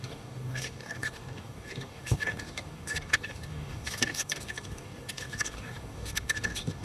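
Modified tubular tile-cutter pliers squeezed again and again along a thin metal strip, crimping small tucks into it to shrink its length: faint, irregular metallic clicks as the jaws close and the strip is worked through.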